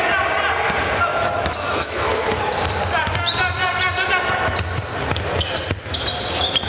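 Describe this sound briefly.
Live basketball game sound in a gymnasium: a ball bouncing on the hardwood court amid the voices of players and spectators, echoing in the hall.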